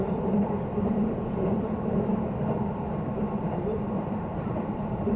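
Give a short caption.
Keihan electric train running at speed, heard from inside a passenger car: a steady rumble of wheels on rail with a few sharp clicks.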